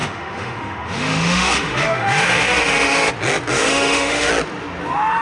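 Monster truck's supercharged V8 revving hard in repeated bursts, its pitch sweeping up and down as the throttle is blipped, with a long full-throttle run in the middle and a steep rising rev near the end.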